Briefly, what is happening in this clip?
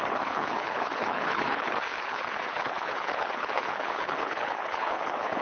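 Steady rushing noise of wind on the microphone and tyres rolling over a rough mountain track as a bicycle descends.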